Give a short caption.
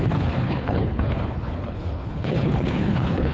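Aerial fireworks shells bursting one after another in a professional display.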